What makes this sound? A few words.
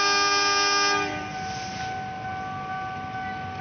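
train horn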